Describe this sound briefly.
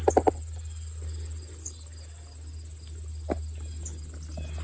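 Rabbits cropping and chewing grass: short runs of quick crunching clicks.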